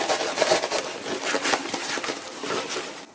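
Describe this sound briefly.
Handling noise from hands working on a foam flying wing: scattered clicks, taps and crinkling of its clear-taped surface.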